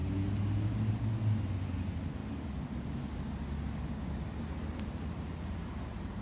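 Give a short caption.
Steady low rumble of passing road traffic.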